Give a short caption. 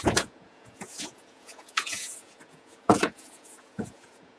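Plastic wrapping crinkling and rustling as it is handled, with a few sharp knocks.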